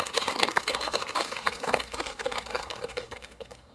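Small audience applauding, individual hand claps distinct and irregular, thinning out and dying away near the end.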